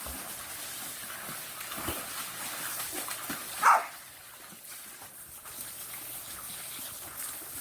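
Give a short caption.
A dog splashing in a small pool as it snaps at the spray from a garden hose, water splashing and spattering throughout.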